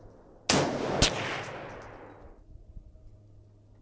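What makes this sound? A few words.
rifle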